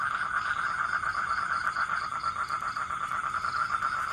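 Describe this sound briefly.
Night chorus of frogs and crickets.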